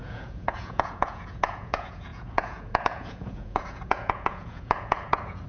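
Chalk writing on a blackboard: sharp, irregular taps several times a second with short scratches between them, starting about half a second in.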